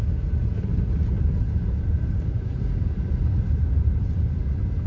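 Steady low rumble of a car's engine and tyres heard from inside the cabin, the car going down a steep mountain road in low gear.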